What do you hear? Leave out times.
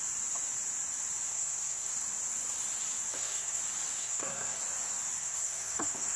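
Cicadas singing in a steady, high-pitched chorus.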